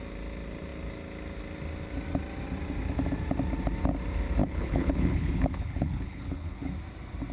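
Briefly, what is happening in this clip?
Kart engine under way.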